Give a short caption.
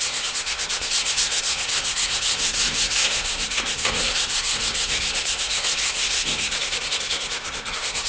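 Sandpaper, folded and held by hand, scrubbing the primer on a car dash panel in quick back-and-forth strokes.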